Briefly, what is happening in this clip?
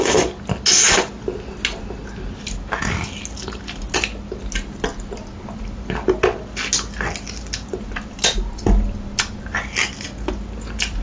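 Close-up eating by hand: wet chewing and lip smacks from mouthfuls of rice and mutton curry, with squelching as fingers mix the rice and curry on a banana leaf.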